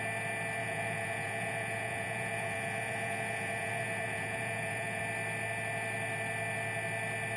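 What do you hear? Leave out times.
Underwater scooter (diver propulsion vehicle) motor running at constant speed: a steady, unchanging droning whine.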